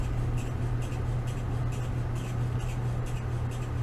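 Steady low background hum, with faint, irregular scratchy rustling scattered over it.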